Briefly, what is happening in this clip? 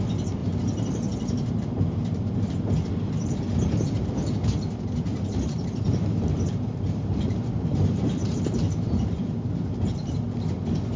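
Inside a Van Hool NewA360 bus cruising at steady speed: a constant low engine drone mixed with tyre and road noise, with occasional faint clicks.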